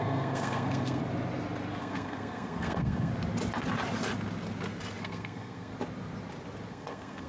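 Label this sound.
diesel engine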